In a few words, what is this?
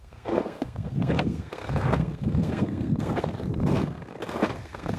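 footsteps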